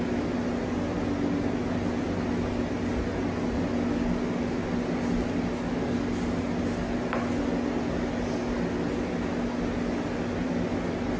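A steady machine hum with a low droning tone, and one sharp click about seven and a half seconds in.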